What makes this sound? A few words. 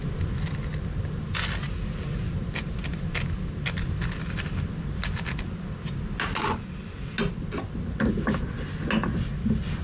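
calipers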